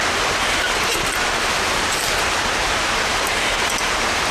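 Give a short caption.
Steady rush of a river in the background, with a few light clicks and knocks.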